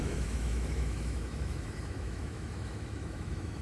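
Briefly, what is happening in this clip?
Side-loader recycling truck's diesel engine idling steadily.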